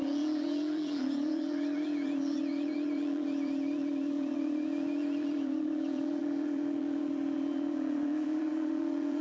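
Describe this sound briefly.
Twin-turbo V16 engine of a Mack truck revving hard, its pitch rising and falling in repeated blips.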